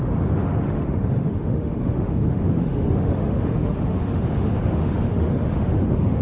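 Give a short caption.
Airflow rushing over the microphone of a camera on a paraglider in flight: steady, deep wind noise with no tones or breaks.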